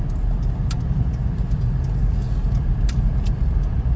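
Steady low rumble, with three or four light clicks scattered through it.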